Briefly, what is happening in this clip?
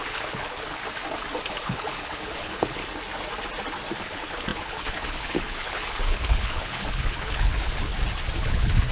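Steady outdoor background hiss with no voices.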